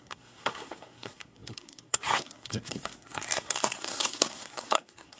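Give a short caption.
Plastic wrappers of trading-card packs being torn open and crinkled by hand, in irregular bursts of crackling with the odd sharp knock.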